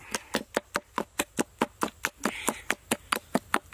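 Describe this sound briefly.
Stone pestle pounding red chilies in a stone mortar.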